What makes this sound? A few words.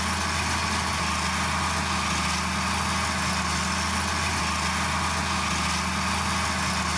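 diesel engine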